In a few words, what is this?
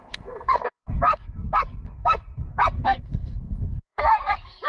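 dog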